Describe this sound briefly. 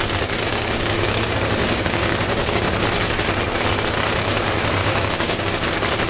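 Nitromethane-fuelled drag racing engine running, a loud, dense, unbroken crackle.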